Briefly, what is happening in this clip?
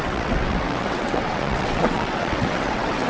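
Steady rush of a shallow, riffled river's current, with a few short knocks and rustles from footsteps through streamside brush and rock.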